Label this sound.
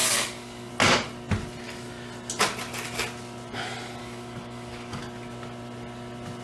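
cordless drill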